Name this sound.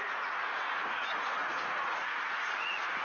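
outdoor ambience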